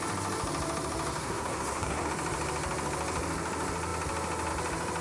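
Horizontal single-cylinder diesel engine running steadily under load with a fast even knock, driving a rice milling machine that is hulling and polishing paddy.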